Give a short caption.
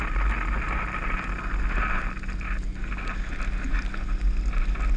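A plastic trash can lid sliding and scraping over packed snow as it is towed along, with the steady hum of a Can-Am XMR ATV's engine pulling ahead and wind rumble on the microphone.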